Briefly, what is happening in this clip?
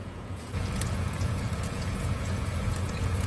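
Food sizzling and frying in a frying pan.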